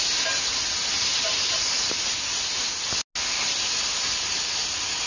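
Marinated chicken breast strips sizzling on a hot oiled griddle as they are laid down with tongs, a steady hiss with a few light tong clicks. The strong sizzle is the sign the griddle is hot enough for the chicken.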